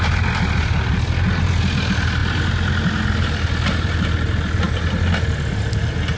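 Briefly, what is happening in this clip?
Sightseeing vehicle running along a road: a steady low hum with road noise.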